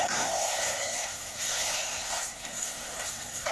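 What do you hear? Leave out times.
Food sizzling in a frying pan, with repeated clinks, scrapes and knocks of a metal utensil against the pan.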